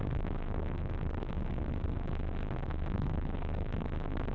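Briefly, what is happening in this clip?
Loud, steady rushing noise from the onboard camera microphone of a radio-controlled plane in flight: wind and propeller-motor noise, distorted and muffled above the midrange, with no change in pitch.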